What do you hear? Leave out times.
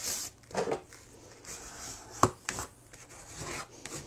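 Heavyweight gessoed watercolour paper being smoothed and creased flat, with hands and a scissors handle rubbing and scraping along the fold. A few sharp knocks break in.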